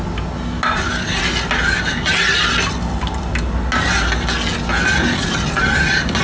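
Steel spoon stirring a milk, ghee and sugar mixture in a stainless steel saucepan to dissolve the sugar, with repeated swishing scrapes. The spoon clinks sharply against the pan about half a second in and again past halfway.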